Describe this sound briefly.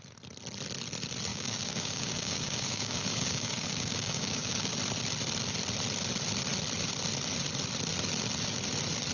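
Black Cat 'Big Cat' ground fountain firework burning: a steady hiss of spraying sparks, dense with fast crackling.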